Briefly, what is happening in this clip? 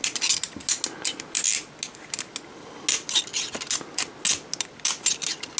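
Rigid metal handcuff's bows swung through the lock, the lock pawls ratcheting over the toothed bows in repeated runs of fast clicks, one side after the other. One side rings brighter and the other duller, a sign of some play inside the cuff, and the clicking sounds tinny, which points to cheap manufacture.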